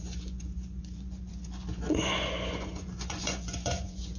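Gloved hands working a power steering line off the steering rack's fitting: light rustling about two seconds in and a few small metal clicks, over a steady low hum.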